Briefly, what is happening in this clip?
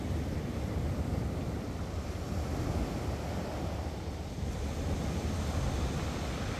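Sea waves surging up a beach and washing back, rising and falling in slow swells with three bigger surges. A low rumble of wind on the microphone runs under it.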